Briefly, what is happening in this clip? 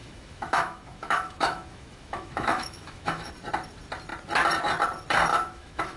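Metal parts of a horizontal pellet-making machine's die head being handled: irregular clinks, clanks and scrapes as the threaded end ring is unscrewed.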